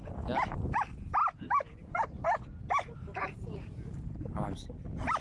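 German Shepherd barking in a quick run of short, high barks about two a second, then a brief lull and two more barks near the end. The barking is the dog worked up at a cow it is being held back from.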